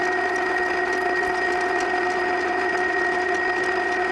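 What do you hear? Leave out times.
Metal lathe running at a steady speed with a constant whine, its spindle turning steel bar stock during machining.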